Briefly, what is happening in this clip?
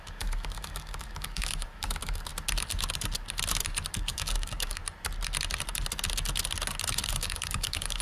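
Continuous fast typing on a white low-profile chiclet computer keyboard: a dense stream of key clicks, broken by a few short pauses.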